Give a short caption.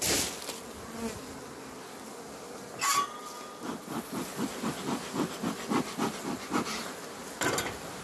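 Honeybees buzzing at an open hive, with sharp clicks and knocks of wooden hive parts and frames being handled.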